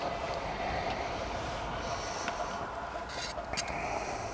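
Electric rotisserie motor of a multi-skewer charcoal-grill rotisserie running with a steady hum. Metal tongs clatter against the skewers about three and a half seconds in as a skewer is lifted off.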